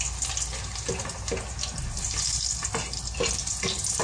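Garlic cloves and salt sizzling in hot oil in a nonstick stockpot, stirred with a wooden spatula that scrapes and knocks against the pan several times.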